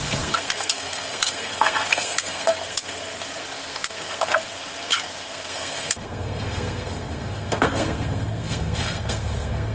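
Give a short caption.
Cleaver chopping carrots on a wooden cutting board.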